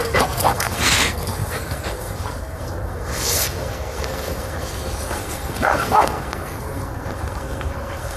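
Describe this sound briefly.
Dogs barking faintly a few times.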